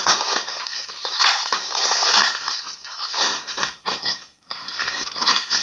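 Packaging being torn open and crumpled by hand: irregular crinkling and crackling of a tightly wrapped, taped item being unwrapped.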